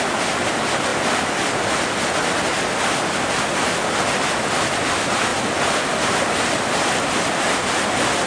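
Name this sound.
river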